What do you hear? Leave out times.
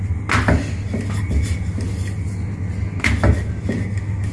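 Wooden rolling pin rolling a thick sheet of dough on a round wooden board, with about five sharp wooden knocks spread through as the pin and board are handled, over a steady low hum.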